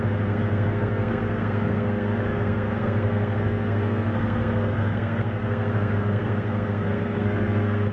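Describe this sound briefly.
Light single-engine aircraft's piston engine and propeller droning steadily in cruise, heard from inside the cockpit.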